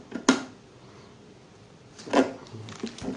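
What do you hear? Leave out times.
Clear plastic bags of fittings crinkling and rustling as they are handled, in irregular bursts, mixed with clicks and knocks of hard plastic cistern parts.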